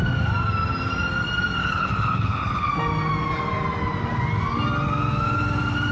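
A siren wailing slowly: its pitch sinks to a low point about four seconds in, then climbs again, over a steady low background rumble.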